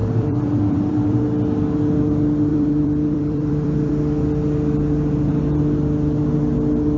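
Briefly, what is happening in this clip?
Paint booth ventilation fan running: a steady, unbroken hum with a low rumble beneath.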